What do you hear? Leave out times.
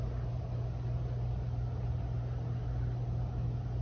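Denon DSW-S302 powered subwoofer playing a steady, deep bass rumble with no beat or change in pitch.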